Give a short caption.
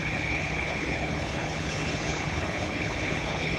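Jet airliner engines idling: a steady rumble with a high whine held throughout.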